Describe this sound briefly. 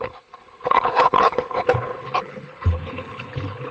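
Underwater sound heard through a camera's waterproof housing: water rushing and bubbling.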